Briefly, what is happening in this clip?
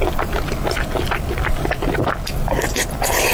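Close-miked eating sounds: a person chewing mouthfuls of rice with a saucy topping.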